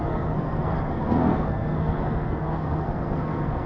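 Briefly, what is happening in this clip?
Dual-sport motorcycle engine running under way on a dirt track, its note shifting a little as the throttle changes, with steady wind rush on the microphone.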